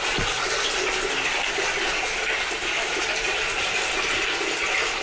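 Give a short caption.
Hot spring water running steadily into a stone-edged open-air bath, a faint continuous trickle with a few light ticks and drips.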